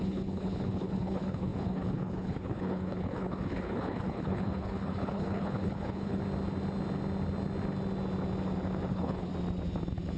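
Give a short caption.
Electric motors and propellers of an RC quadcopter in flight, heard close up from the camera mounted on it.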